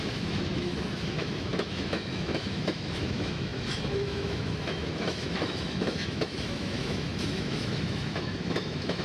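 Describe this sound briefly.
Covered hopper cars of a freight grain train rolling past close by, their steel wheels running on the rails in a loud, steady rumble threaded with a continual stream of clicks.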